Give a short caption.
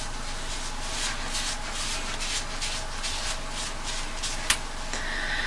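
Soft rubbing of micellar water being wiped over the face, a run of light, repeated wiping strokes that lift off the last of a face mask.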